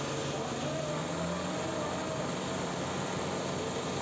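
Two tractor diesel engines running hard at full throttle under heavy load as the chained tractors pull against each other in a tug-of-war, a steady, loud sound.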